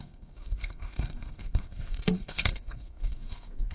reel to reel tape machine tape and spool handling threading3
machine, spool